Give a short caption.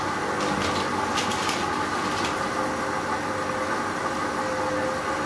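Hoover Dynamic Next washing machine running a Rapid 14 cycle: a steady hiss over a low hum.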